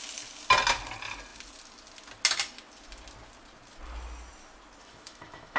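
Scattered knocks and clinks of cookware and utensils being handled, three sharper ones about a second in, about two and a half seconds in and near the end, with a dull low thump in between.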